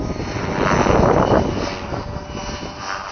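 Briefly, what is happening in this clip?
Electric 450-size RC helicopter (Tarot 450) whining steadily in flight.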